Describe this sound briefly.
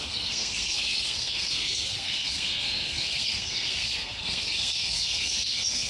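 A large flock of birds roosting in a tree, all calling at once in a dense, unbroken chatter of chirps and squeals.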